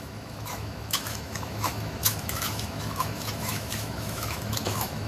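Close-miked chewing of chicken wings: irregular wet mouth clicks and smacks as meat is bitten and chewed, over a faint steady low hum.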